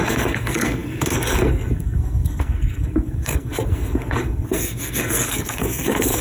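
Clear plastic envelope pouch crinkling and paper scraps rustling as a hand rummages through them, with many small irregular crackles and clicks.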